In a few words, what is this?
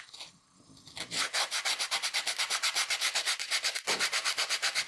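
leather rubbing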